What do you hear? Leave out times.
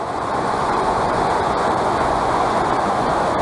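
Rushing water of a small rocky river running over riffles and rapids, a steady continuous noise.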